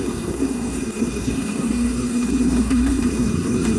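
Kenwood stand mixer's motor running steadily at speed, its paddle beating cream-cheese batter. A steady hum with a few faint clicks near the end.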